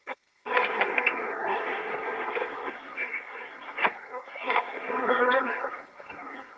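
Honeybees buzzing faintly at an open hive whose super is packed with bees, with two sharp clicks a little over halfway through as a metal hive tool pries at a frame.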